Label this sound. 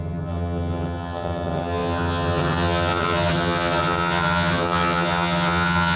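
race car engine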